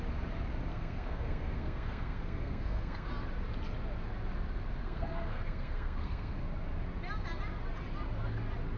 湯圍溝溫泉公園, Jiaosi Township - Small Square
Tourist, Traffic Sound, Various shops sound
Sony PCM D50+ Soundman OKM II